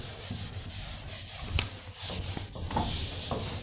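Whiteboard eraser wiping across a whiteboard in repeated back-and-forth strokes, a steady rubbing swish.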